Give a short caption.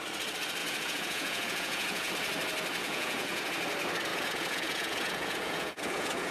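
The ALCO 251 V12 diesel engine of an MLW FPA-4 locomotive starting up, heard from the locomotive's roof.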